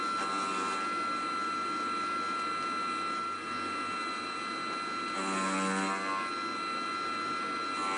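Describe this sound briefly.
Small benchtop milling machine running with a steady motor whine while an end mill cuts the aluminium and brazing filler on a model engine crankcase.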